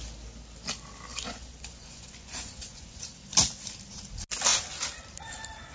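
Rustling and crunching in dry leaf litter underfoot, with scattered sharper clicks, the loudest about 3.5 and 4.5 seconds in. A few faint short animal calls, typical of farmyard fowl, sound in the background.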